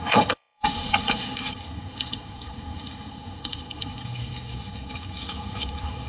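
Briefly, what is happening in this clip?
Hand tools and engine parts clicking during reassembly.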